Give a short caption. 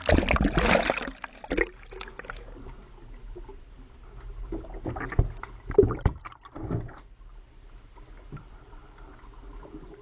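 Water sounds picked up by an action camera in its waterproof housing towed beside a kayak.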